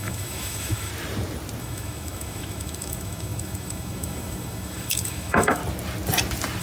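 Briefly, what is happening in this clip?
Mostly quiet, with a few light clicks and clinks from a metal teaspoon and a small glass vanilla extract bottle as a teaspoon of vanilla is measured out and tipped into a plastic measuring jug.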